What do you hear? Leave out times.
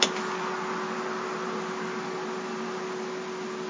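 A steady low hum over a faint hiss.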